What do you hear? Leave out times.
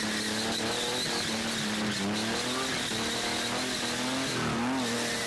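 Ford Cortina spinning: the engine is held at high revs, its pitch wavering up and down, over continuous tyre screech as the rear tyres spin on tarmac.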